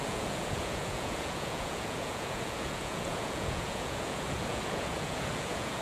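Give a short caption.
Wind buffeting the microphone over the wash of a rough, whitecapped sea: a steady noise without a break.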